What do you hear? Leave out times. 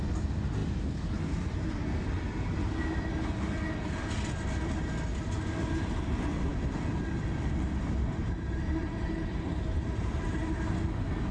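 CSX freight train's cars rolling past close by: a steady, loud rumble and clatter of steel wheels on the rails.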